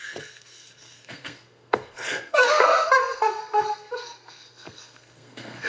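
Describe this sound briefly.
A man laughing hard in uneven bursts.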